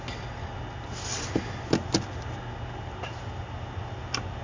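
Light clicks and taps of acrylic case parts being handled and set down on a tabletop, with a brief scrape; a cluster of small knocks about two seconds in and a single click near the end.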